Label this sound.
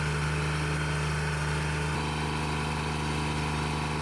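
tractor engine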